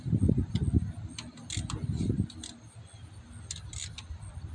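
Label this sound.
ratchet wrench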